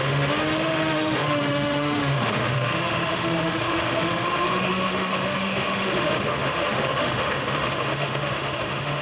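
Countertop jug blender running at speed, blending a thick smoothie; the motor's hum wavers up and down in pitch as the load in the jug shifts.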